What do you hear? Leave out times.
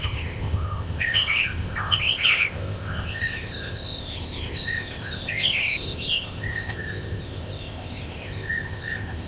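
Several birds chirping and calling in short, quick notes, some sweeping downward, coming in clusters throughout, over a steady low background rumble.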